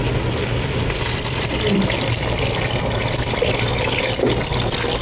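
Vegetable broth poured from a stainless steel pan into a pot of chowder: a steady splashing pour that starts about a second in and keeps going.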